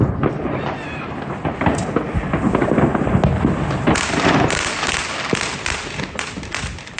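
New Year's fireworks going off: a steady rumble of booming bursts, then from about four seconds in a fast, irregular run of sharp firecracker cracks.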